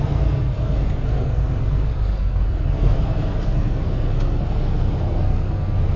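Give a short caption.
Semi-truck's diesel engine running with a steady low rumble, with a few faint clicks.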